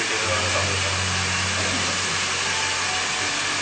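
Steady hiss with a low hum underneath that grows stronger about half a second in: continuous room or machine noise.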